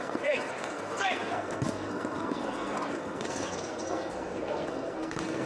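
Futsal match play: players' short shouts about half a second and a second in, and sharp thumps of the ball being kicked, the last one near the end as a shot is struck at goal, over a steady background hiss.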